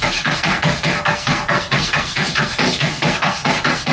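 Cat's paws scrabbling rapidly against the smooth wall of an empty bathtub: a fast, regular run of short rubbing strokes, about four to five a second.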